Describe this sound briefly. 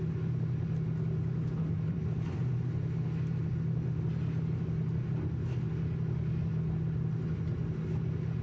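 Steady, loud low drone of a high-speed ferry's engines under way, heard from inside the passenger cabin.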